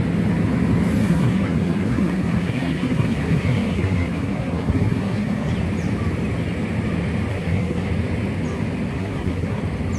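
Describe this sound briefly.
Roadside traffic ambience.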